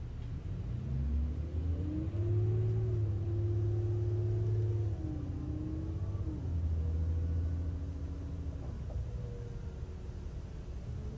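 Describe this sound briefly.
Inside a 2005 New Flyer D40LF city bus, its Cummins ISL diesel and Allison B400R automatic transmission pulling the bus along.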